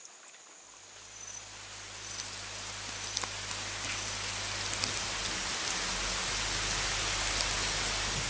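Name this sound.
rain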